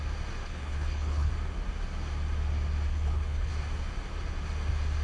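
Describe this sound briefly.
Fishing boat under way at speed: wind rumbling on the camera microphone in uneven gusts over the steady rush of water along the hull.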